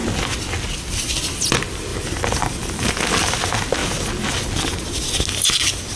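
Hands crushing and crumbling blocks of gym chalk: a run of soft gritty crunches and crackles, with a sharp snap about one and a half seconds in and a louder crumbling crunch near the end.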